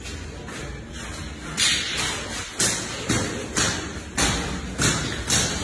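Belts lashing in a bare concrete room: a run of sharp, echoing cracks, about two a second, starting about one and a half seconds in.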